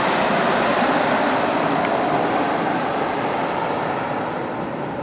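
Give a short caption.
Boeing 737-700 jet airliner on final approach flying low past, its CFM56 turbofans at approach power.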